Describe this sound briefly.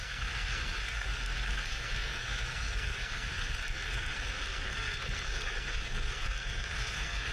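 Drift trike rolling fast down asphalt: a steady scraping hiss from its PVC-sleeved rear wheels sliding on the pavement, with wind rumbling on the helmet-mounted camera.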